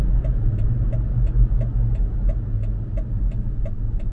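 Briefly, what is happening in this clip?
Steady low rumble of a Toyota FJ Cruiser's 4.0-litre V6 and tyres cruising on a damp road.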